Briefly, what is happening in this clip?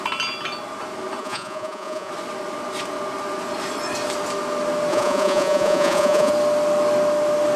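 Hand hammer blows on red-hot mild steel on an anvil, in quick ringing clusters, forging the clefts for a double cleft forge weld. Between the two spells of hammering, a forge blower runs as a steady rush of air with a whine, growing louder.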